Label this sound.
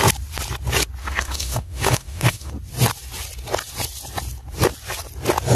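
slime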